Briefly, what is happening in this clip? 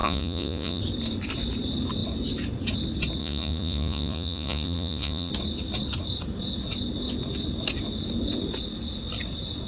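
Copper coil wire of a motorcycle stator being scraped to strip its red enamel insulation.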